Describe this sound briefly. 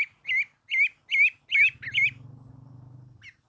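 Ducklings peeping.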